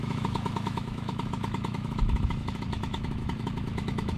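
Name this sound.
paramotor engine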